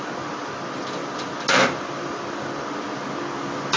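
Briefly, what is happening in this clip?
Hand snips cutting through the sheet-metal shell of a metal piggy bank.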